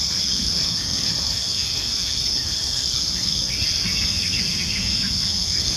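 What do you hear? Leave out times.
Steady, high-pitched chorus of cicadas with a rapid pulsing under the drone.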